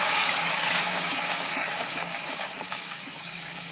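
Melted jaggery sizzling and bubbling in a hot pan just after a splash of water is stirred in, a steamy hiss that slowly dies down, with light ticks of bubbles and the spatula.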